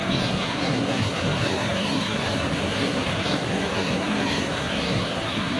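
Steady rush of flowing river water, with a faint high chirp repeating about twice a second over it.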